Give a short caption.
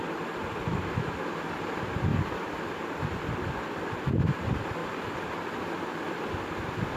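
A steel spoon stirring chicken curry in a stainless steel pressure cooker over a steady hiss, with a few dull knocks.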